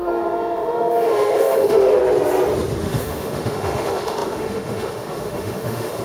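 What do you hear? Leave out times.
Passenger train rolling past with rumble, clickety-clack and high wheel squeal from the coaches.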